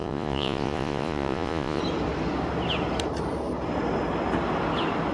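81 class diesel-electric locomotive running as it hauls a train of open wagons slowly by: a steady low engine and rolling rumble.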